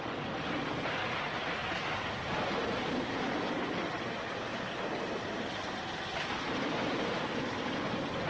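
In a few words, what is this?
river water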